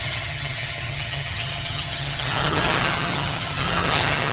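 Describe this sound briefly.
Ford 351 Windsor V8 with headers idling with a steady low throb, revved up and back down a few times.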